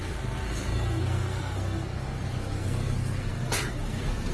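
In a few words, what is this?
vehicle engine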